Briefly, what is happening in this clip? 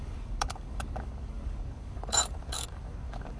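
Metal hand tools clinking and clicking as a wrench and ratchet are handled over the engine. The clicks are irregular.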